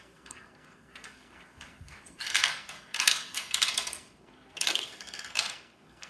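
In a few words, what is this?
marble run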